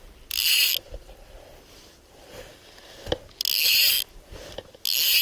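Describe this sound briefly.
Click-and-pawl fly reel buzzing in three short bursts of dense ratcheting as its spool spins, with a sharp click between the first two.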